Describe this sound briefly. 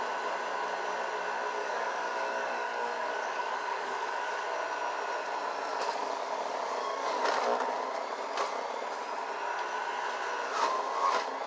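Makoloce centrifugal juicer's motor running on its lowest speed with a steady whir. Its pitch dips briefly a few times as orange pieces are pressed down the chute, with a few knocks from the pusher.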